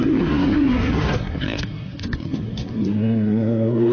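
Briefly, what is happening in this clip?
Motocross dirt bike engine revving hard and shifting, its pitch climbing and dropping again and again as the throttle is opened and closed.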